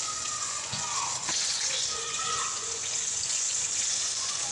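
Macaroni in a watery onion-tomato sauce simmering and bubbling in a steel pan, with a wooden spatula stirring it and scraping against the metal a few times.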